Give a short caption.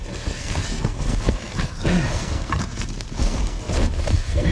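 Rubbish being rummaged through by hand inside a dumpster: plastic bags and packaging crinkling and rustling, with irregular knocks and clatter of loose objects.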